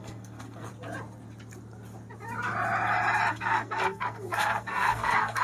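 A flock of desi chickens clucking, faint at first, then about halfway through a loud, rapid run of squawking clucks that keeps going.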